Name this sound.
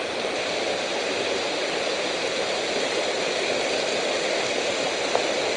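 stream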